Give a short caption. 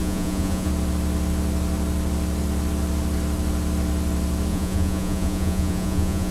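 Steady electrical mains hum with its stack of overtones, over a constant layer of hiss.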